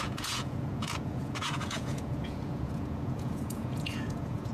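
Small hard plastic figure parts handled and fitted together: a few light scrapes and clicks as a clear plastic stand arm is worked into a small plastic Nendoroid figurine. Most of the scrapes come in the first two seconds, with one more near the end.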